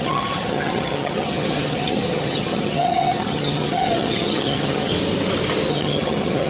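A few short, clear whistle-like animal calls over steady outdoor background noise. The loudest two come about three and four seconds in, the second dropping slightly in pitch.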